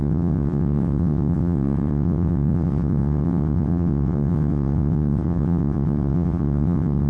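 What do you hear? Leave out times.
Jet airliner cabin noise in flight: the steady, low-pitched noise of the engines and airflow, heard from inside the cabin at a window seat.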